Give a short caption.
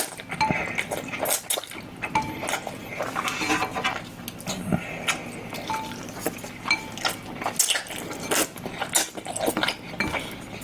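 Close-up eating sounds of a person slurping and chewing chewy noodles in sauce: irregular wet mouth smacks and clicks.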